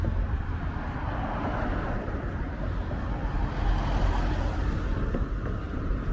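Steady road-traffic noise: vehicles running with a low rumble under an even wash of city sound.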